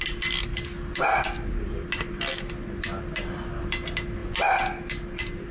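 Scattered light clicks and clinks, with two short bark-like yelps, one about a second in and another about four and a half seconds in. A faint steady hum runs underneath.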